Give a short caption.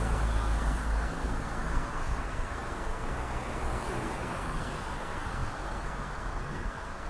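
City street traffic heard from a moving bicycle: car engines and road noise under a steady rush of air.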